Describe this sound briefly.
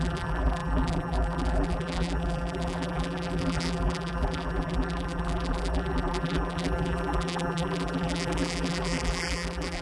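Sea surf washing up on a sandy beach, a steady rushing wash with wind rumbling on the microphone.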